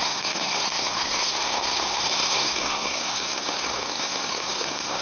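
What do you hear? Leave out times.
Water boiling hard in a metal pot heated by a homemade aluminium-can alcohol stove: a dense steady bubbling with many small crackles, starting abruptly.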